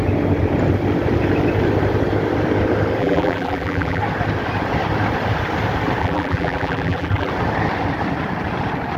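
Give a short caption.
Motor scooter being ridden through traffic: its engine running steadily under road noise, with other vehicles around it.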